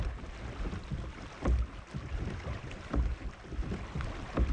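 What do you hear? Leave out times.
Kayak moving across open water, with wind rumbling on the microphone.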